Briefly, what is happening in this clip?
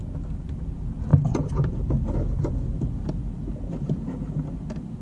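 Screwdriver scraping, clicking and knocking against the plastic retaining tab of a Jeep TJ heater blower motor as it is pried at under the dash, with rustling between the clicks.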